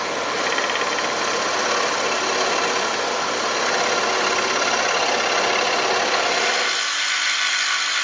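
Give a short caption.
Axminster Workshop AW405FS scroll saw running steadily, its reciprocating blade cutting a circle out of plywood.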